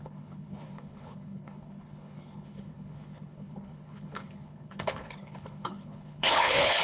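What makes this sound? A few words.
angle grinder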